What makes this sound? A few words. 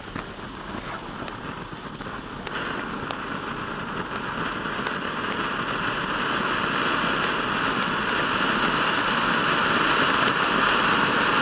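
firework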